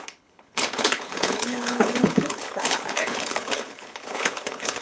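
Groceries being rummaged through in a cloth tote bag: the packaging rustles and crinkles, with a crackly plastic snack bag among it, and small knocks as items shift.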